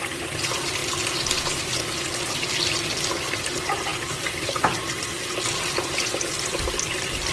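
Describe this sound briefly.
Hot water running from a kitchen faucet whose aerator is submerged in a full bucket: a steady rush of water under water, with faint scattered crackles.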